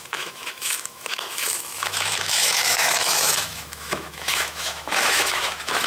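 Paper and plastic rustling and crinkling as a taped masking piece is lifted off a spray-painted PVC sign part and the paint-spattered paper sheet beneath is handled, with scattered light clicks. The densest rustling comes about two to three seconds in, and a sharp click about five seconds in.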